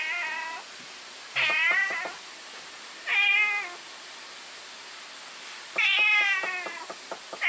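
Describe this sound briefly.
Orange tabby cat meowing over and over.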